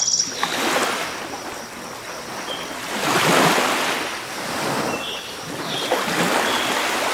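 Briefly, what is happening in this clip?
Water gushing from a large irrigation pump's outlet pipe into a brick channel.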